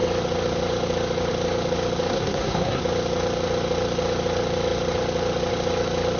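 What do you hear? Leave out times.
2.5 HP portable piston air compressor running steadily under load, a constant motor hum over fast regular piston pulsing, as it pumps air into the tank now that its intake fault is repaired.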